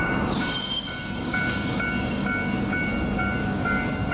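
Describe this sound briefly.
JR Hokkaido 721 series electric train at a station platform.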